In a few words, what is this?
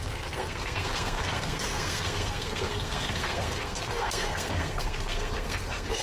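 cooking pan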